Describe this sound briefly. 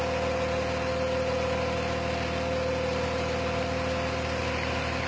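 An engine driving a tubewell pump runs at a steady speed with a constant hum, while water gushes from the discharge pipe.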